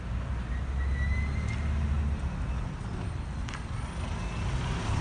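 Car engines running as cars move slowly through a car park, a steady low rumble that swells a second or two in.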